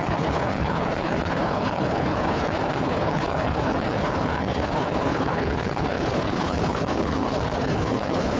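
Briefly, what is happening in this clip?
Steady road noise of a car driving at highway speed, heard from inside the cabin.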